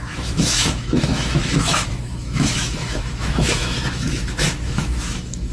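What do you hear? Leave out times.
Mini dachshund scrambling over leather couch cushions: irregular thumps of paws and scratchy rustling of the cushions and blanket.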